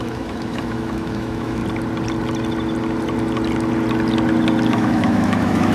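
A 45-year-old German model ship's electric motor hums steadily while water splashes and trickles in its wake, growing louder as the boat comes closer.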